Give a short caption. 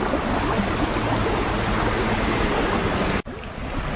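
Shallow rocky stream flowing, a steady rush of water.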